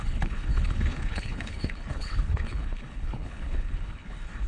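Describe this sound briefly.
Mountain bike riding down a dirt singletrack: a steady low rumble from the ride, with clattering rattles and knocks from the bike as it bumps over the trail.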